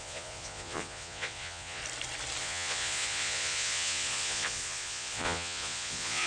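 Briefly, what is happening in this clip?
Potato salad sizzling on a hot Blackstone steel flat-top griddle after a splash of white vinegar.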